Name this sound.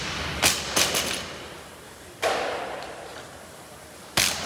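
barbell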